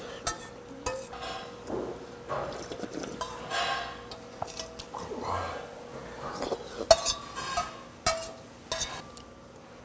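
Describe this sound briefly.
A person eating eel soup from a stainless steel bowl: chopsticks and spoon clinking against the metal bowl, chewing, and drinking the broth straight from the tipped-up bowl, with irregular sharp clinks scattered throughout.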